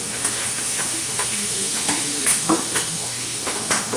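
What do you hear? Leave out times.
Oil and meat juices sizzling on a steel teppan griddle as metal spatulas scrape and clack against the plate.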